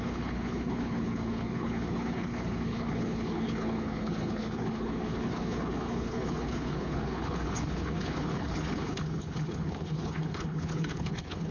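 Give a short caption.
GAZ-69's engine running steadily at low speed, heard from inside the cab.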